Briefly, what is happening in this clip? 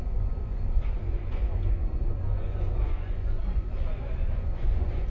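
Gondola lift station machinery running: a loud, steady low rumble with scattered knocks and clanks as the cabin is carried through the station.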